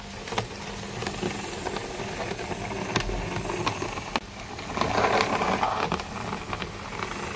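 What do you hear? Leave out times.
OO gauge model locomotive running along the track.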